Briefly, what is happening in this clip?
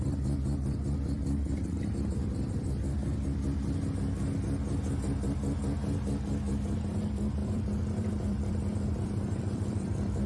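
Rotary (Wankel) engine swapped into an old Toyota Corolla, running steadily at idle with a fast, even pulsing, loud and close, without revving.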